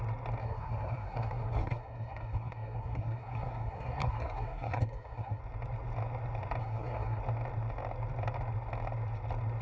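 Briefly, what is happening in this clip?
Steady rumble of a bicycle rolling over a wet concrete path, heard as wind and road vibration through a handlebar-mounted action camera, with scattered light knocks from bumps in the path.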